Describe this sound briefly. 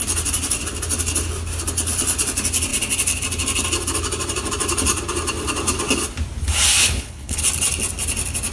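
White charcoal pencil scratching on black drawing paper in quick, continuous shading strokes.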